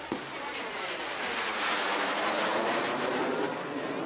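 An Alpha Jet flying overhead, the rushing noise of its two Larzac turbofans with a sweeping, shifting hiss, swelling to its loudest about two seconds in. A short sharp click just after the start.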